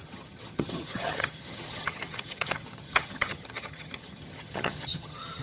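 Handling noises as a fabric-covered hard headphone case is rubbed and unzipped: scattered small clicks and rustling.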